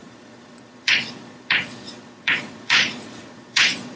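Chalk writing on a blackboard: five short, sharp strokes, the first about a second in.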